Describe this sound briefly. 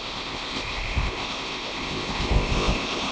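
Steady rushing of whitewater in a river.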